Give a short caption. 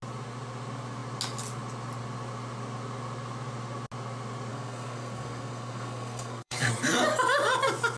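Electric hair clippers buzzing steadily while cutting hair, heard in several short takes joined by abrupt cuts.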